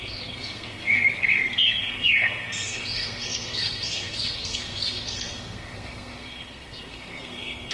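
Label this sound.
bird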